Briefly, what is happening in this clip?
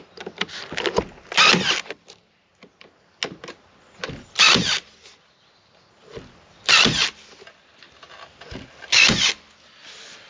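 Makita DST221Z 18 V cordless stapler firing staples through plastic mesh netting into wood.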